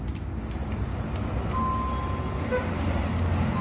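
Steady low rumble of motor traffic, with a thin high tone coming in twice, first a little before the middle for about a second and again near the end.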